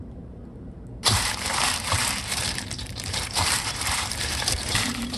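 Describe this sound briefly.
Hand in a thin plastic glove tossing and massaging seasoned blanched perilla shoots in a stainless steel bowl.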